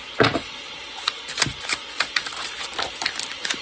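Tarot deck handled by hand: a thump about half a second in, then a run of small clicks and flicks as cards are shuffled and drawn.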